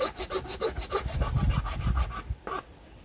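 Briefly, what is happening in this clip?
Quick repeated scraping strokes of a hand file on a carved wooden stick topper, as the rough shape is hand-finished.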